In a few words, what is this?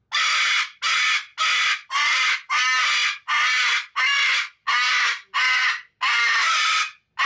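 cockatoo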